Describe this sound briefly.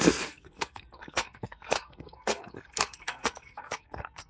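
Close-miked wet, crunchy chewing of a mouthful of napa cabbage kimchi and rice porridge, a long run of sharp crunches and clicks.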